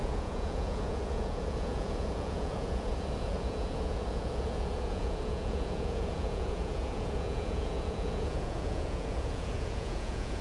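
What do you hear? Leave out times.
Steady cabin noise of a C-17 Globemaster III in flight, heard from inside the aircraft: a loud, even rush of turbofan engine and airflow noise with a deep rumble underneath.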